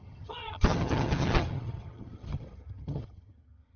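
Execution volley of gunfire: a dense burst of overlapping shots about a second in, lasting under a second. Two single shots follow, the last just after three seconds.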